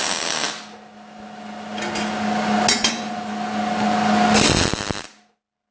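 MIG welder (.030 ER70S-6 wire, C-25 gas) striking short tack welds on 14-gauge galvanized sheet: a brief burst of arc crackle and spatter at the start and another about four and a half seconds in, with a low steady hum between them. The sound cuts off suddenly just after the second tack.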